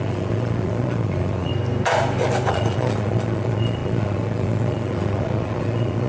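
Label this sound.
induction hob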